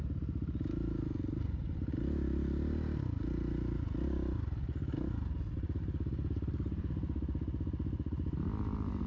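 KTM 350 EXC-F single-cylinder four-stroke dirt bike engine heard from the rider's seat, the throttle opened and closed in repeated surges as it rides. Revs climb again near the end.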